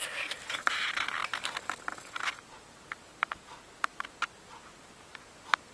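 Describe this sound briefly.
Handling noise.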